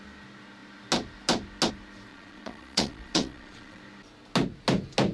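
A mallet tapping along a car door's window frame, seating the rubber seal and trim. About nine sharp knocks come in three bursts, the last burst quicker.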